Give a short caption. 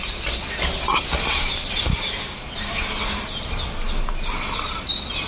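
Animals chirping and squeaking.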